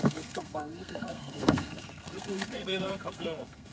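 Indistinct voices, with two sharp knocks about a third of a second and about one and a half seconds in.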